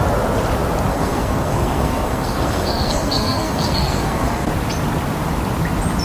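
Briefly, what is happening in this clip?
Steady rush of a rain-swollen, overflowing river, with small birds chirping high and briefly in three short spells.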